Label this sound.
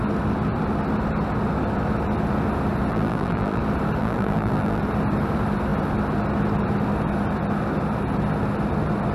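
aircraft engine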